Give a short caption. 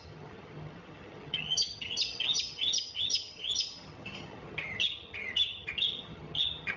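Long-tailed shrike singing: rapid runs of sharp, high chirping notes in bursts, broken by short pauses.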